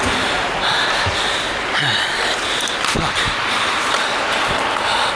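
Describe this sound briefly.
Ice hockey play: a steady scraping wash of skates on ice, broken by repeated sharp clacks of sticks and puck and a few heavier knocks against the boards.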